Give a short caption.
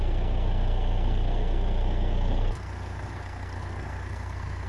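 Kioti RX7320 tractor's four-cylinder diesel engine running steadily.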